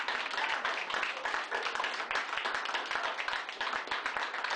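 A room of people clapping and applauding, a dense patter of many hands, with a few voices mixed in.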